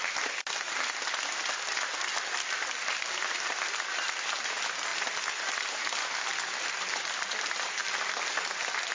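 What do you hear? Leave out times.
A large audience applauding continuously in a hall, a long, steady ovation with voices mixed into the clapping.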